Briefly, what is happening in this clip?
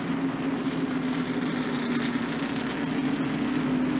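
Distant engines of NASCAR stock cars circulating at caution speed, a steady drone that wavers in pitch, over a continuous hiss of rain.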